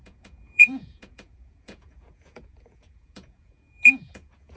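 Flysky PL18 EV transmitter giving two short, high beeps about three seconds apart as its trim is adjusted, with faint clicks of its controls in between.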